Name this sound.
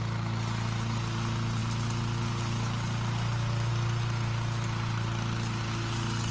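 lawn mower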